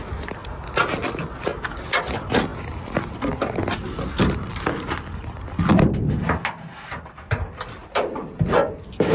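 Scattered knocks, clacks and scrapes of items being shifted and handled inside a truck's cabin. The loudest is a thump about six seconds in, and a quick run of clacks comes near the end.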